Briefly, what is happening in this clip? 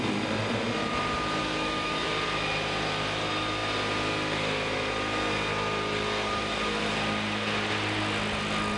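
Large scale RC model Boeing-Vertol CH-47 Chinook helicopter in flight: its two tandem rotors and drive make a steady drone, with a low hum and a thin, high, steady whine above it.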